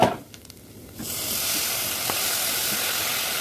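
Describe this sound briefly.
Red pepper paste and pepper flakes crackling and sizzling in hot oil in a pot while a wooden spatula stirs them.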